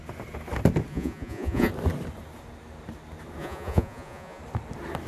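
Several scattered knocks and bumps of parts and the wooden Leslie speaker cabinet being handled, over a faint steady low hum.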